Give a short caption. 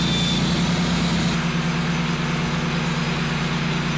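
Wood-Mizer LT15 band sawmill at work: its gasoline engine running steadily under load while the band blade cuts through a log, with the hiss of sawdust thrown from the cut. The sound changes abruptly a few times.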